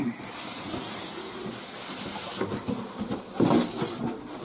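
Cardboard box being slid up off a printer's foam packing: a long steady scraping hiss, then a short burst of knocks and rustles about three and a half seconds in.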